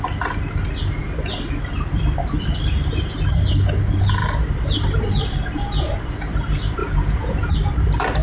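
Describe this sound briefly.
Small birds chirping and twittering.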